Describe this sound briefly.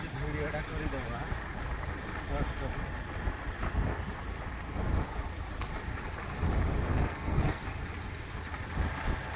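Wind rumbling on the microphone over the steady hum of a small engine, heard from a moving motorbike.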